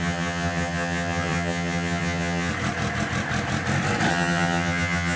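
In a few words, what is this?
car engine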